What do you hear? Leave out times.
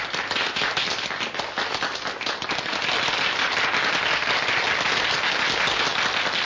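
Applause from a small crowd of guests.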